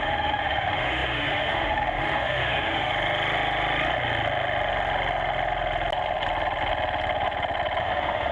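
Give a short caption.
Small dirt bike engine idling steadily.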